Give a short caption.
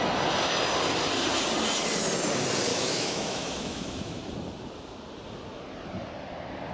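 Airbus A330 Voyager airliner on final approach with landing gear down, its Rolls-Royce Trent 700 turbofans growing steadily louder as it nears and passes overhead.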